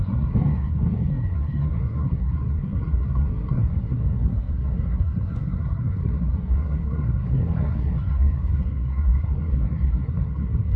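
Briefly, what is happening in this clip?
Haruka limited express electric train running at speed, heard from inside the passenger car: a steady low rumble of wheels on rails, with faint high tones that drift in and out.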